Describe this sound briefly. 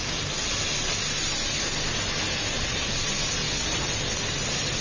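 A bedmi poori deep-frying in hot oil.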